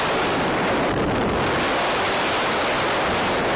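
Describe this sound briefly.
Strong wind blowing across a phone's microphone: a steady, loud rushing noise with no let-up.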